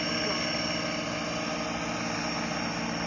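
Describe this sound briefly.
Radio-controlled scale helicopter (Align 500-class model in an Agusta A109K scale body) flying low passes.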